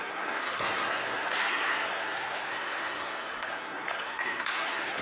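Ice hockey play in an echoing arena. Several sharp clacks of sticks hitting the puck and the ice, about five in all, come over a steady hiss of skates and rink noise.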